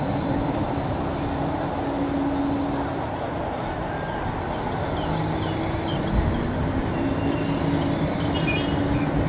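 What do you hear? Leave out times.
Bombardier E-class trams running past on the light rail line: wheels rumbling on the rails under a thin, steady high-pitched squeal.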